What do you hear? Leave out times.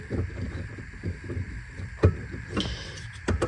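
Handling noise: irregular soft knocks and rubbing close to the microphone over a low rumble.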